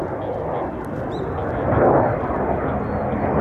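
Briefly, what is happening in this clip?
Loud jet noise from the two J79 turbojets of an F-4EJ Phantom II flying overhead, growing louder and swelling several times as it passes.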